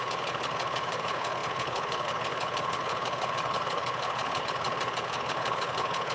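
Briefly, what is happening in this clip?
8mm film projector running: a fast, even mechanical clatter from the film transport, with a steady motor whine.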